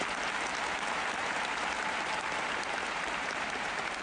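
Large arena crowd applauding, a dense, steady sound of many hands clapping.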